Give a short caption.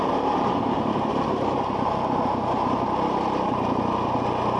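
Dirt bike engine running continuously as it is ridden along a rough dirt trail, its revs rising and falling with the throttle. It is heard from a helmet camera.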